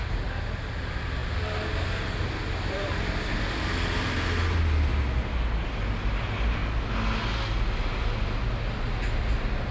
Zhonghua Rd., Beidou Township - Standing in front of the restaurant
In the roadside outside the restaurant, Traffic Sound, Binaural recordings, Zoom H6+ Soundman OKM II
Beidou Township, Changhua County, Taiwan, 23 December